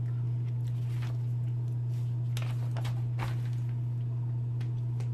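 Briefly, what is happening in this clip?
Steady low hum throughout.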